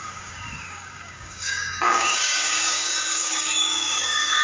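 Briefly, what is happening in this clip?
Hand-held electric circular saw cutting through plywood.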